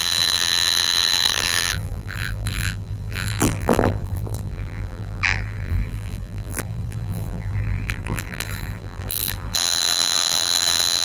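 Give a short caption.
DeWalt 18V brushless cordless combi drill spinning a wire cup brush against a rusty steel EZ curl bar to scour off the rust: a steady high whine with harsh scraping.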